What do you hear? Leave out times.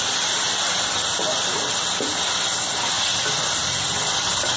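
Chicken pieces sizzling in oil and ground green masala in a steel karahi, a steady hiss as the meat is browned (bhuna), with a few light knocks of a wooden spoon stirring it.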